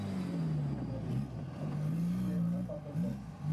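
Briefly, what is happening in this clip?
Suzuki Samurai-based offroad trial 4x4's engine revving hard under load on a dirt climb.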